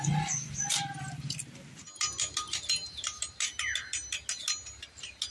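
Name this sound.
birds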